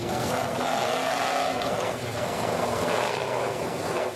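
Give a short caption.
Lifted mud-bogging pickup trucks' engines revving hard in a mud pit, the pitch rising and falling over and over as the trucks spin their tyres through the mud.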